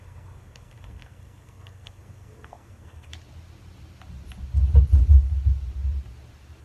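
Game controller buttons and sticks clicking now and then. About five seconds in, a low rumble swells up and lasts about a second and a half.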